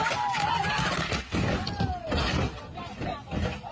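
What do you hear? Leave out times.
A group of men's voices calling and shouting together while they heave on something.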